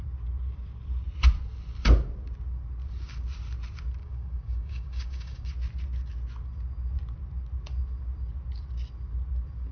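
Apple corer pushed into a whole apple: two sharp clicks about a second in, then a stretch of crisp crunching as the blade cuts down through the fruit, and another click near the end, over a steady low hum. The sound cuts off suddenly just before the end.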